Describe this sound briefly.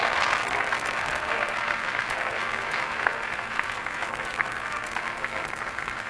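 Audience applauding.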